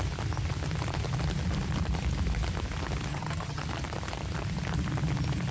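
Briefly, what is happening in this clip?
Rain pattering on an open umbrella held overhead: many small drop ticks over a steady low rumble.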